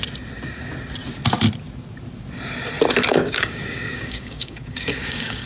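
Die-cast toy trucks clicking and clattering as they are handled and one is picked up from among others on a table, a scatter of small clicks with the loudest clatter a little past halfway.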